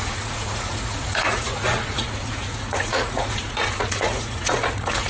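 Spatula stirring chicken pieces and spice powder in a stainless steel pan: faint, irregular scrapes over a low sizzle.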